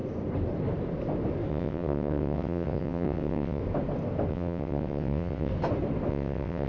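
Izuhakone Railway 1100 series (ex-Seibu 701 series) electric train running, heard from the cab: a steady rumble with irregular clacks from the wheels over the track, the sharpest one about six seconds in.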